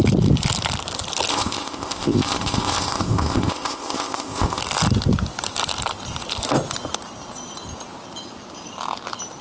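Clear plastic bag crinkling as it is wrapped and twisted shut around solar cable connectors. There are a few dull low thumps, the loudest right at the start, and a sharp click about seven seconds in.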